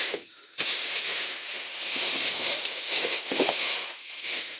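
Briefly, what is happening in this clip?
Thin plastic carrier bag rustling and crinkling as it is handled right at the microphone.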